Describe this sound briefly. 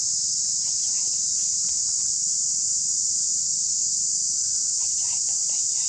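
Steady, high-pitched drone of an insect chorus that never lets up, with a low rumble beneath and a few faint, short sounds now and then.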